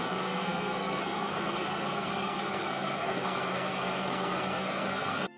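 Diesel engine of a tandem-drum asphalt road roller running steadily as the roller drives over fresh asphalt, cutting off suddenly near the end.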